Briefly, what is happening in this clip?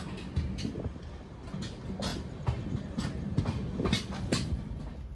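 Passenger train rolling slowly out of a station, its wheels clicking and knocking irregularly over rail joints and points above a steady low rumble.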